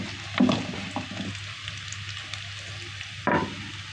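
Cooking oil faintly sizzling in a pan, with a few sharp knocks of kitchen utensils; the loudest knock comes about three and a half seconds in.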